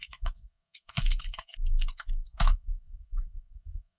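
Computer keyboard typing: a short terminal command is keyed in quick bursts of clicking keystrokes and entered.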